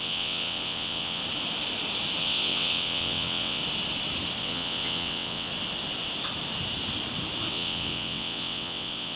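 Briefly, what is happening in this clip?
Steady chorus of insects chirring.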